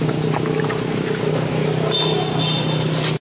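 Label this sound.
animal call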